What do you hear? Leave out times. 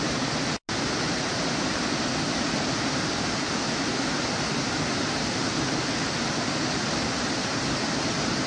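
Small waterfall cascading over stepped rock ledges.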